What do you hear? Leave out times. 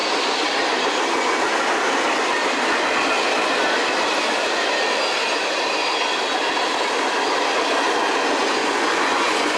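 Freight cars of a long manifest train rolling past: a loud, steady rumble and clatter of steel wheels on the rails, with thin, faint squealing tones from the wheels.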